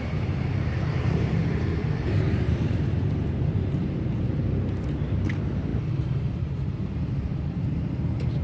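Street traffic: a steady low rumble of passing motorbikes and cars, with a few faint ticks along the way.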